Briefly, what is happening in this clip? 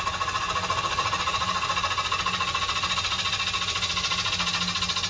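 Wood lathe running with a steady hum while a turning tool cuts the centre of a spinning sycamore platter, making a rough scraping sound.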